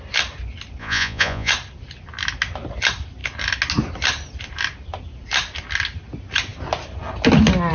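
Hot glue gun's trigger clicking over and over at uneven intervals as glue is squeezed out: a string of a dozen or so sharp clicks.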